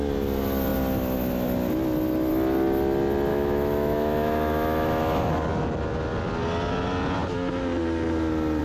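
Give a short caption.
Aprilia Tuono 660 Factory's parallel-twin engine at high revs under hard acceleration.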